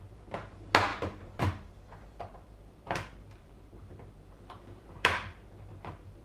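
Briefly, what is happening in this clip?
Plastic snap clips of a Lenovo ThinkPad L450's bottom cover popping loose as the cover is pried off with a plastic tool. A dozen or so sharp clicks and snaps come at irregular intervals, a few much louder than the rest.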